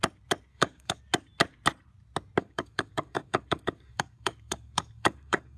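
Small hatchet chopping a block of old fence-post wood to rough out a spoon blank: quick, sharp strikes about four a second, with a brief pause about one and a half seconds in.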